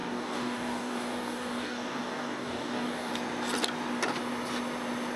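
A steady machine hum with one constant tone in it, with a few light clicks about three and a half seconds in.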